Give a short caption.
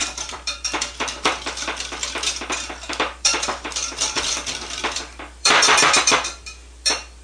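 Metal wire whisk beating an egg and cream mixture in a glass measuring cup: fast, continuous clicking of the wires against the glass.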